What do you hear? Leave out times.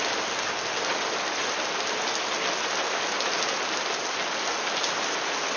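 Steady rain falling, an even hiss with many small drop ticks, unchanging throughout.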